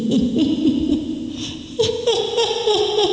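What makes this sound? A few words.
dog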